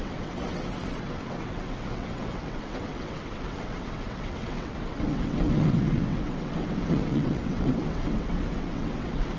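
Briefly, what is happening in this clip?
Steady rain falling, with low rumbles of thunder rolling in several times.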